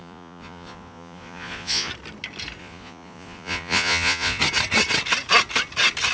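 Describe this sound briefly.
Bow saw with a coarse-toothed blade cutting through a dry branch in three bouts of quick back-and-forth rasping strokes, with pauses and a few light knocks between them.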